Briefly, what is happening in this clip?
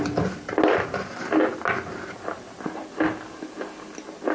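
Close-up crunching and chewing of hard, dry edible-clay cubes coated in roasted clay (nakumatt) paste. Irregular sharp crunches.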